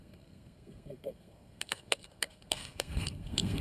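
A person clapping hands, a string of irregular claps starting about two seconds in, with a low rumble building underneath near the end.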